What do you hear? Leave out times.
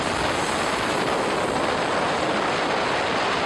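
KiwiRail DX-class diesel-electric freight locomotive running past, its engine drone and the train's wheel and rail noise forming a steady wash of sound.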